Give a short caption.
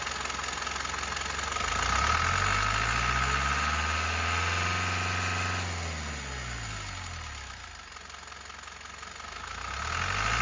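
Hino S05C four-cylinder diesel engine of a 2002 Hino Dutro truck idling steadily.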